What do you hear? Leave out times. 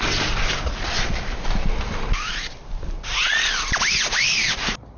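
Gloved hand rubbing and smoothing over a plastic-covered fiberglass layup.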